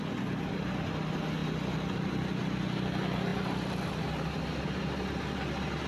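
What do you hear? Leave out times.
Motorcycle engine running steadily at cruising speed while riding, over a continuous rush of wind and road noise.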